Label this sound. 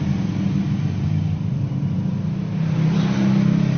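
vehicle engine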